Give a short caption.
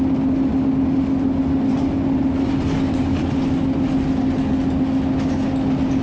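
Inside a moving bus: steady engine and road rumble.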